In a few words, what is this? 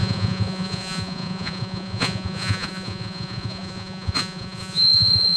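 knife chopping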